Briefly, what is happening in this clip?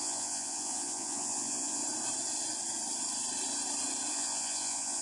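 Engines of a small tracked brush-cutting machine running steadily as it moves forward cutting through ferns.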